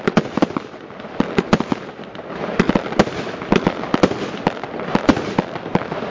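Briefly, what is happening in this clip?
Dominator American Pride 138-shot fireworks cake firing continuously.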